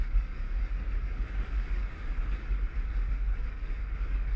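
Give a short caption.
Wind rushing and buffeting over a helmet-mounted camera on a moving motorcycle: a steady rush with a heavy low rumble, road noise mixed in.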